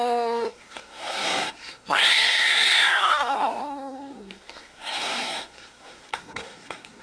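Angry cat yowling in threat, a long drawn-out caterwaul. One yowl ends about half a second in, a short one follows, then a long loud yowl rises and falls away, and a shorter one comes near the middle. The last few seconds are quieter, with a few faint clicks.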